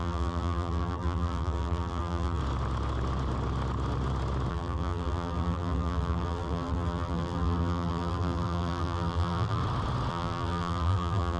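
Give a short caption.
Stearman biplane's radial engine running steadily in flight, with a constant rush of air over the open cockpit.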